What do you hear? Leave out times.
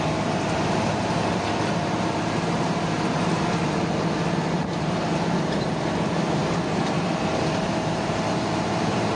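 Intercity bus cruising on a highway, heard from inside the cabin: a steady drone of the diesel engine and road noise, with a constant low hum that doesn't change in pitch.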